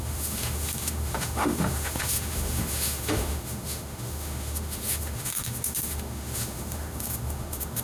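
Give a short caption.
Scattered knocks and clicks of hand tools and a leather belt strap being handled and set down on a concrete floor.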